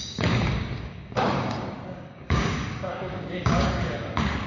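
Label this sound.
basketball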